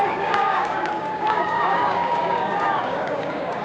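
Rugby players shouting calls to one another during open play on the pitch, several voices overlapping with some calls held long, over a background of crowd noise.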